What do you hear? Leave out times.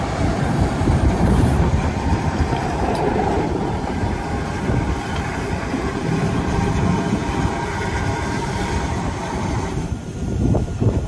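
GWR Castle class 4-6-0 steam locomotive 5043 Earl of Mount Edgcumbe rolling slowly past with its tender, wheels clicking over rail joints.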